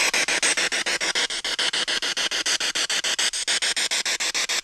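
Handheld spirit box (radio-sweep ghost box) scanning: loud radio static chopped into rapid, evenly spaced pulses, about ten a second.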